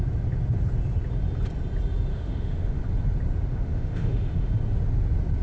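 Steady low rumble of a car's engine and tyres, heard from inside the cabin while creeping through city traffic.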